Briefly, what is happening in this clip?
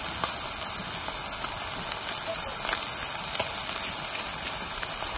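A thick piece of meat sizzling in a cast iron skillet over a portable gas camp stove: a steady frying hiss with scattered small pops and crackles of spitting fat.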